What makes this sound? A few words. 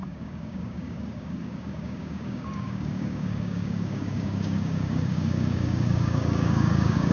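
car engine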